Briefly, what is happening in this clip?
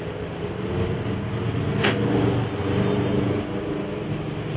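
Banknotes being counted by hand.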